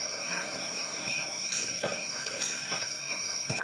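A steady, high, continuous chorus of insects, likely crickets, trilling without a break. A few faint taps and rustles come as a folded woven cloth is handled and set down.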